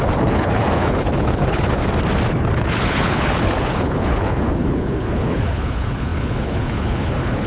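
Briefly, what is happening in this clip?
Wind buffeting a camera microphone during a tandem parachute descent under an open canopy: a steady loud rumble, with the hiss swelling and easing several times.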